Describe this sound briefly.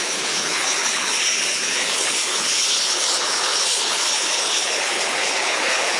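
PZL TS-11 Iskra jet trainers' turbojet engines running as the jets taxi: a steady, loud jet roar with a faint high whine over it.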